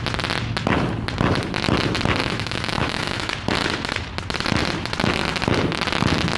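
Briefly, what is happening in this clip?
Black Cat Southwest Fiesta firework cake firing: a dense, continuous run of cracks and pops from its shots.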